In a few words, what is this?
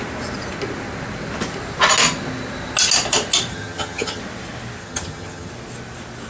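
engine cylinder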